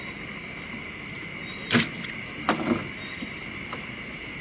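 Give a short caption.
Steady chirring of night insects.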